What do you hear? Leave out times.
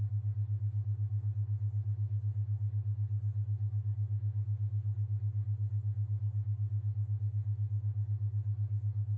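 Steady low tone, pulsing evenly and rapidly in loudness: a theta-wave tone of the kind laid under subliminal audio.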